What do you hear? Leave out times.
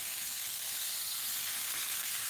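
Whole fish frying in oil in a non-stick pan, a steady loud sizzle, with occasional light taps of a wooden spatula as the fish are turned and shifted.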